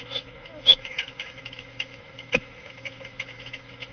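Computer keyboard typing: a quick, irregular run of keystrokes, with one louder click about a second in and another a little after two and a half seconds.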